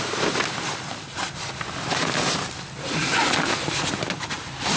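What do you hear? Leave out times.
Irregular rustling and scuffing of winter clothing and bedding as a person shifts about and handles gear in a tight space.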